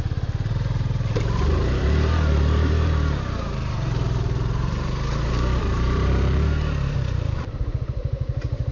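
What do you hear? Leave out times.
Motorcycle engine running through a ride over a badly broken hill road, its note rising and falling a few times.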